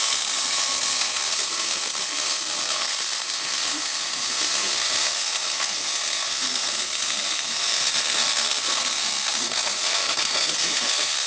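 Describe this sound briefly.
MIG welder laying a continuous bead on the steel rear-axle perch bracket at the frame rail: an even, crackling sizzle of the arc that runs without a break.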